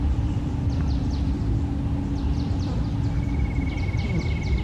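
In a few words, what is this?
insect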